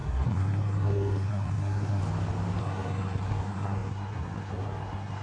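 A steady low mechanical hum, like a motor or engine running, comes in about half a second in and holds over a noisy outdoor background.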